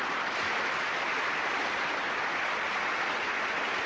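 Studio audience applauding at a steady level.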